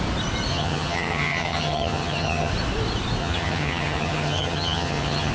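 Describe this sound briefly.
Outdoor birdsong: many small birds chirping.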